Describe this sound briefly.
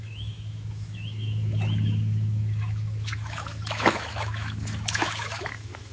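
Water splashing and sloshing at the pond margin as a hooked tench thrashes at the surface beside a landing net.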